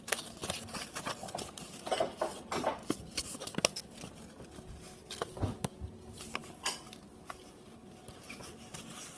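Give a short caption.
Origami paper being handled, folded and creased by hand: irregular rustles, crinkles and sharp little clicks.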